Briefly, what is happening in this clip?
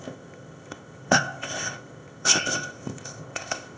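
A metal spoon clinking and scraping against a stainless steel saucepan in a series of about eight sharp knocks, a few with a brief metallic ring.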